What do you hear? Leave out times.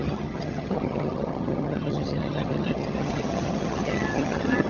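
Steady road and engine noise heard from inside a moving car's cabin, with faint voices in the background.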